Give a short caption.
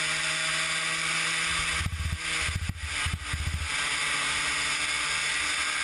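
Kid kart's small two-stroke engine at racing speed, heard from on board. Its pitch climbs as the kart accelerates and holds steady down the straight.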